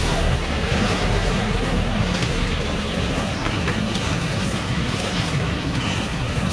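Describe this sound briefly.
Thaco Forland truck's diesel engine running steadily as the truck crawls over cut acacia branches, with twigs and leaves crackling and snapping under its tyres.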